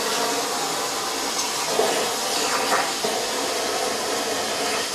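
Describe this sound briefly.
Hynade air plasma cutter's torch cutting 14-gauge steel sheet on a CNC plasma table, a loud steady hiss as the torch traces the cut, running on 30 PSI of air.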